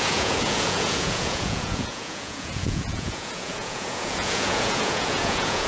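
Ocean surf breaking and washing up the shore, rising and falling with the waves and dipping a little midway.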